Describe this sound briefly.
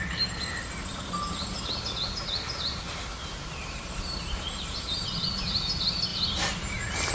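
Small songbirds singing in woodland, with short high phrases of rapid notes repeated again and again, over a low rumble of wind on the microphone.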